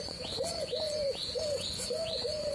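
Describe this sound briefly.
An animal call outside.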